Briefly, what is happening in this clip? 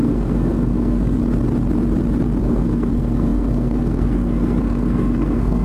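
Airliner cabin noise heard from a window seat over the wing: the jet engines and airflow make a loud, steady drone with a constant low hum.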